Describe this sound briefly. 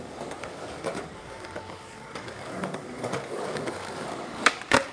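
Skateboard wheels rolling on pavement, with sharp clacks of the board striking the ground.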